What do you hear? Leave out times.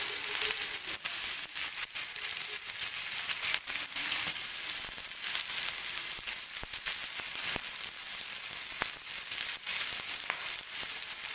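Sliced onions and green chillies sizzling in hot oil in a metal kadai, with a metal spatula stirring and scraping against the pan now and then.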